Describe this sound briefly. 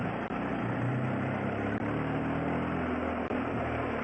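Motorcycle engine running while riding along, its pitch rising and falling a little with speed, over a steady rush of road noise.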